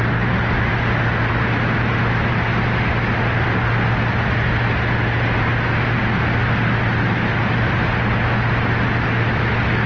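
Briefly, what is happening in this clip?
Extra 300 aerobatic plane's piston engine and propeller running steadily in level flight, heard on board as a constant engine tone under a rush of airflow.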